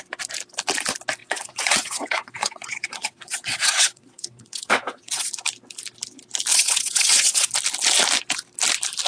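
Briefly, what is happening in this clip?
Cardboard baseball-card pack being torn open by hand, with crackling, tearing and crinkling of card stock and wrapper.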